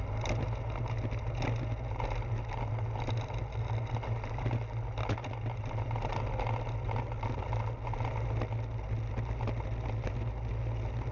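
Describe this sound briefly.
Wind and road vibration picked up by a handlebar-mounted GoPro Hero 4 on a moving bicycle: a loud, steady low rumble with frequent sharp clicks and knocks as the tyres run over asphalt and brick-paved street.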